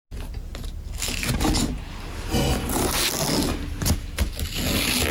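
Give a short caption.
Masking tape being peeled off watercolour paper: faint rasping, with louder swells a few times and some small clicks.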